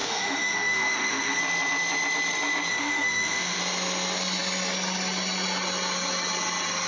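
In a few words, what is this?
blender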